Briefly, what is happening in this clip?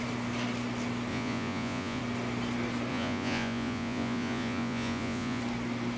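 Interior sound of a JR 103 series electric commuter train: a steady low electrical hum over an even mechanical rumble, with a scattering of faint clicks and knocks.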